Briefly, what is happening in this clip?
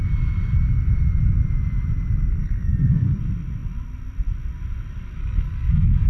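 Airflow buffeting an action camera's microphone in flight under a paraglider.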